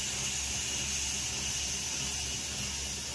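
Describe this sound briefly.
CNC-converted Grizzly G0704 mill cutting aluminium under a coolant spray, with a steady hiss from the spray over the low hum of its belt-driven, water-cooled 2.2 kW spindle.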